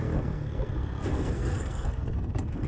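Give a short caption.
Honda ATC 200 Big Red three-wheeler's single-cylinder four-stroke engine running steadily under way on a gravel road, with wind rushing over the microphone. The engine is running on vegetable oil in place of motor oil.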